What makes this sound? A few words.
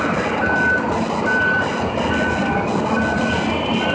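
backup alarm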